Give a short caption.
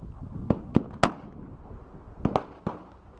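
Gunshots on an outdoor range: a .45 Long Colt single-action revolver being fired, mixed with other shooters' gunfire.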